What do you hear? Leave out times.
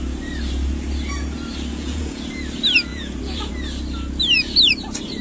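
A flock of young chickens peeping: many short, high, falling peeps, some in quick pairs, over a steady low hum.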